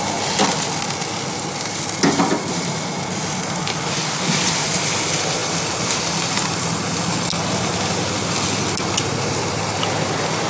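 Meat, including New York strip steaks, sizzling on a charcoal grill grate: a steady hiss with several sharp pops and clicks scattered through it.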